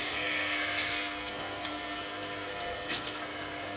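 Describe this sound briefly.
Water running from a lever tap into a ceramic washbasin, with a steady multi-tone hum under the hiss.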